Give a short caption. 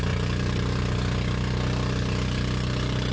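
Outrigger pump boat's engine running steadily with the boat under way.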